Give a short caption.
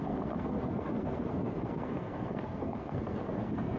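Vehicle driving slowly along a rough dirt-and-gravel road: a steady rumble of tyres over stones and ruts.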